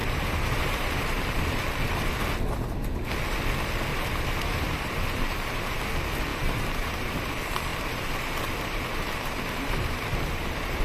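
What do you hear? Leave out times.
Inside a moving bus in heavy rain: steady engine and road rumble under a hiss of rain on the windows and body.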